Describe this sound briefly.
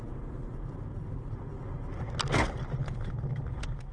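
Car road and engine noise picked up by a dash cam.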